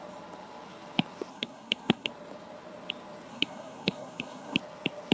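Stylus tapping and clicking on a tablet screen while writing by hand: irregular sharp ticks, starting about a second in and coming thick and uneven after that, over a faint steady hum.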